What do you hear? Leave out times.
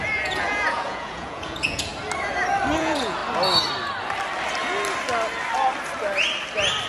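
A basketball being dribbled on a hardwood gym court during a game, with many voices from spectators and players talking and calling out over it.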